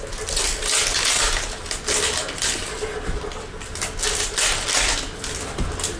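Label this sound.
card pack wrapper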